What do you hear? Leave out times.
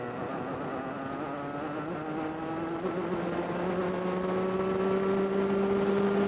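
A racing kart's engine heard from on board. It revs up along each straight and drops off sharply into the corners, about half a dozen times.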